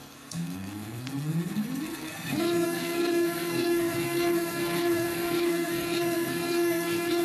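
RapMan 3D printer's stepper motor driving the toothed belt to the lead screws: after a click about half a second in, it spins up with a rising whine, then runs at a steady pitch until it stops near the end. The belt runs on a newly printed replacement pulley that fits properly.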